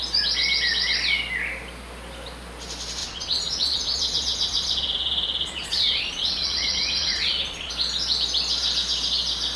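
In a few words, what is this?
bird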